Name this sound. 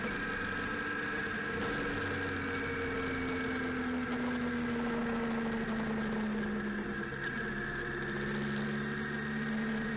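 motorcycle engine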